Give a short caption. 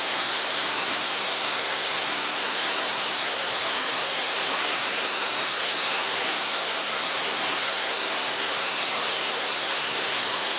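Fast-flowing river water rushing steadily, an even hiss without rhythm.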